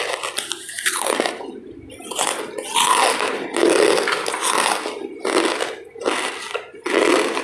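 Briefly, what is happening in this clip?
A person biting and chewing lumps of charcoal.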